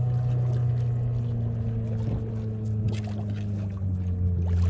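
Small engine running steadily as it turns an ice carousel, its pitch sagging slightly near the end. Water churns and sloshes in the open gap around the spinning ice disc.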